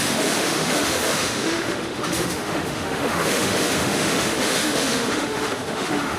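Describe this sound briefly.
Loaded continuous-welded-rail train of rail-rack flatcars rolling by: a steady rumble and rattle of wheels on the track.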